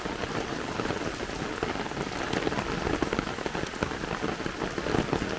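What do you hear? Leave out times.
Heavy downpour falling steadily as an even hiss of rain.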